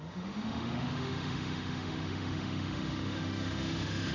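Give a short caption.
Titan T-51 Mustang replica with a Chevrolet LS3 V8 engine and propeller taking off: the engine runs steadily.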